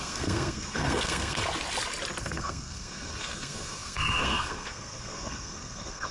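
Water splashing and lapping around a fishing kayak, with a low wind rumble on the microphone and a sharper splash about four seconds in.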